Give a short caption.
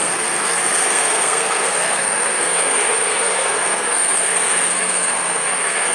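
East Midlands Trains Class 222 Meridian diesel multiple unit running past.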